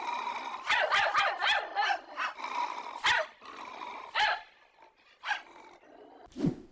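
Puppy barking in short, high yaps: a quick run of five or so in the first two seconds, then single barks spaced out over the next few seconds.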